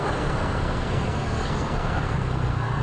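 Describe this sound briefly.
Motorcycle engine running steadily under way, with continuous road and wind noise.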